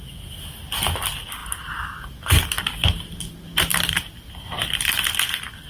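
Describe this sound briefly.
Several short bursts of crinkling and rustling with sharp clicks.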